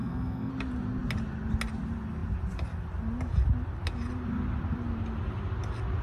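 Eggs and tomatoes frying in a pan on a portable gas stove, spitting with sharp irregular pops about once or twice a second, over a low hum.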